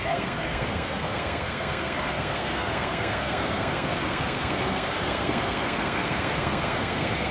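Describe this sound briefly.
Creek water rushing steadily over rocks and small cascades.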